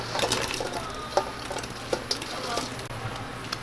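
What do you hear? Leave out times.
Several light clinks and knocks at irregular intervals, over a steady low hum and faint background voices.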